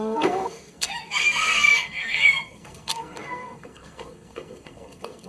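A rooster gives a short low call, then crows once, a hoarse crow of about a second and a half that turns up at the end. A few sharp clicks follow.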